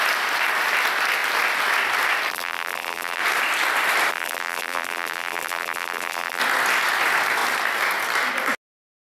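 An audience of graduates and guests clapping in steady, sustained applause, cut off suddenly near the end.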